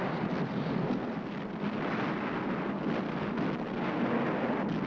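Wartime battle noise: a steady, dense rumble of explosions blurring together.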